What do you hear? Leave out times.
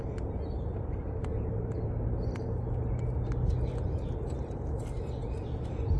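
Birds chirping and calling throughout, many short chirps, over a steady low hum, with scattered small clicks.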